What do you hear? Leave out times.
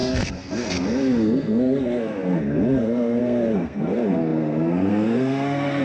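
Enduro dirt bike engine being ridden hard, its revs rising and falling again and again as the throttle is worked.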